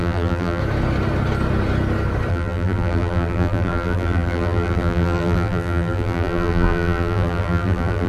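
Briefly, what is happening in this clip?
Fire crackling faintly through pine litter and brush, with scattered pops and slowly growing louder.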